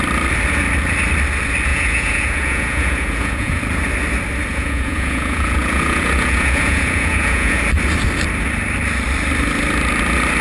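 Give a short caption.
Suzuki DR-Z single-cylinder four-stroke motorcycle riding on the road, its engine rumble mixed with wind rushing over a helmet-mounted camera.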